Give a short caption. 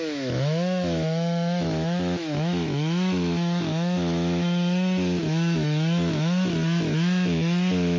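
Stihl MS661 two-stroke chainsaw cutting into a white fir trunk at full throttle, its engine pitch sagging and recovering as the chain bites under load.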